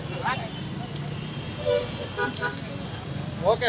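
Busy street traffic noise with a steady low hum, voices of a crowd talking, and short horn toots a little past the middle.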